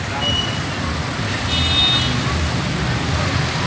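Road traffic at a busy junction: cars and motorcycles running steadily. A short, high horn beep sounds about two seconds in.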